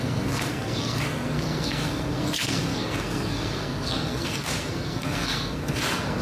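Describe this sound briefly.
Rubber floor squeegee pushed in repeated short strokes over a soaked, foamy rug, scraping the soapy water off the pile.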